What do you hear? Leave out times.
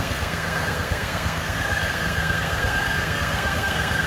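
Steady low hum of a running engine or motor.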